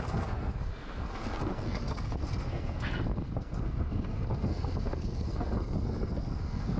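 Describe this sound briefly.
Wind rushing over the microphone of a camera on a mountain bike riding fast down a dirt trail, over the steady noise of tyres rolling on dirt and scattered rattles and knocks from the bike.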